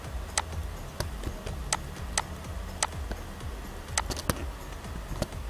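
Computer mouse and keyboard clicks: about ten sharp, short clicks at uneven intervals, including a quick run of three a little past the middle, over a low steady hum.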